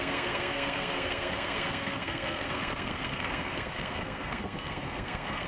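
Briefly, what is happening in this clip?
Triumph Speed Four's inline-four engine pulling hard around a race track, its pitch rising and falling as the rider accelerates, brakes and shifts gears. Constant wind rush on the bike-mounted camera.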